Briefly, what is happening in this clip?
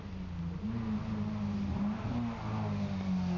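Peugeot hatchback rally car's engine revving hard as the car drives through corners. The pitch climbs with each burst of throttle and drops sharply at each lift or gear change, in several separate runs cut one after another.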